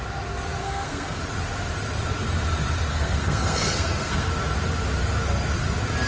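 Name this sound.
roller coaster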